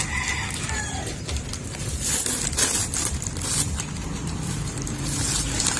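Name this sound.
rooster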